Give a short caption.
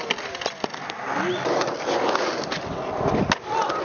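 Skateboard wheels rolling through a concrete bowl, with several sharp clacks as the board and trucks hit the coping and concrete.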